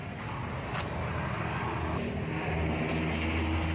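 An engine's steady low hum, growing louder over the last couple of seconds.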